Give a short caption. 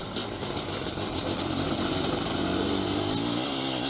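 Onboard sound of a sidecar motocross outfit racing: its engine revving up and falling back again and again as the throttle is worked, with heavy wind rush on the microphone and short knocks and rattles from the rough track.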